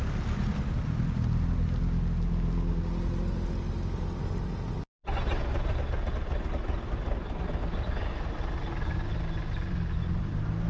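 Car engines running on a snowy road, their pitch rising and falling as they rev. The sound cuts out briefly about halfway through, then a vehicle engine runs on with another rise and fall in revs near the end.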